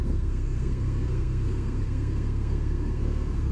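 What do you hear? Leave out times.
BMW R1200RT motorcycle's boxer twin engine running as the bike is ridden slowly through city traffic: a steady low rumble.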